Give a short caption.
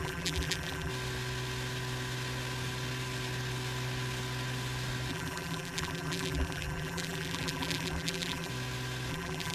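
Boat's outboard motor running steadily at cruising speed. It has been freshly tuned up with new spark plugs.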